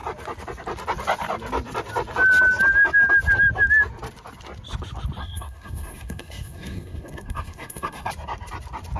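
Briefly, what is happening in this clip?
Harlequin Great Dane panting rapidly and steadily, mouth open and tongue out.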